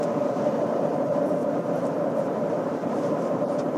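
Steady road noise inside the cabin of a 2024 Toyota RAV4 driving along a city street, with a faint steady hum.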